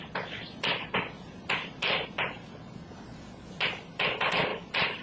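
Chalk on a blackboard during writing: quick, irregular taps and short scratchy strokes in bursts, with a pause of about a second in the middle and the sharpest tap near the end.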